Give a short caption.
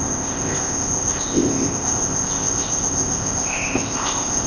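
Night insects trilling steadily in a high, fine-pulsed chorus, with a few scattered light knocks.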